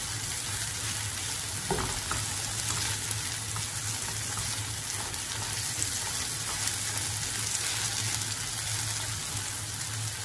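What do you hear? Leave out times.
Chopped onion and cumin seeds sizzling steadily in hot oil in a nonstick frying pan while being sautéed. A spatula stirs them, scraping and tapping against the pan now and then, over a steady low hum.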